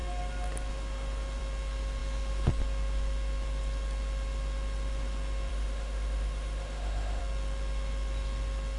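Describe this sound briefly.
Steady electrical mains hum in the recording.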